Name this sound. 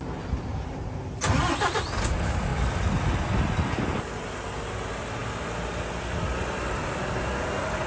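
truck engine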